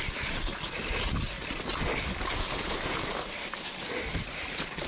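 Mountain bike descending a rough dirt trail at speed: tyres rumble over dirt and roots, and the bike rattles with many short knocks and clicks.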